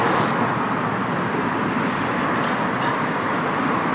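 Steady hum of road traffic on a street, with no single vehicle standing out.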